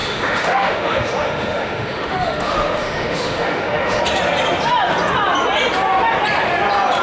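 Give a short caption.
A basketball bouncing on a hardwood gym floor during live play, with scattered voices of players and spectators.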